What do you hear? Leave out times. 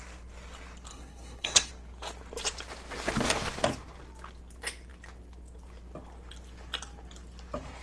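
Close-up eating of rotisserie chicken.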